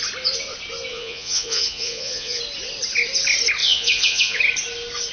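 Wild forest birds chirping and calling in short, quick series of high notes, with a faint steady low tone underneath.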